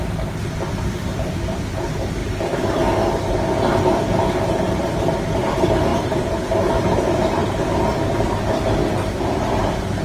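Steady hum of aquarium equipment with air-stone bubbling, a higher hum growing louder about two and a half seconds in.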